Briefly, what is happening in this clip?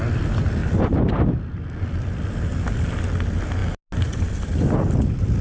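Wind buffeting the camera's microphone, with tyre rumble from a mountain bike rolling fast downhill.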